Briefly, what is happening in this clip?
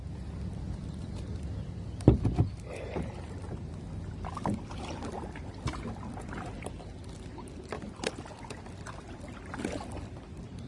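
Sounds from a seated kayaker fishing: a steady low rumble of wind and water against the kayak, with scattered small knocks and clicks on the hull.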